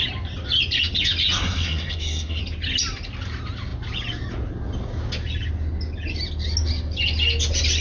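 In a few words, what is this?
bird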